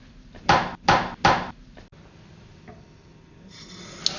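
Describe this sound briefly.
A few sharp clicks and knocks.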